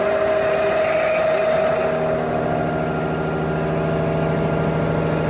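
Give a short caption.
MTE EM90 bed-type CNC milling machine cutting metal with a roughing end mill.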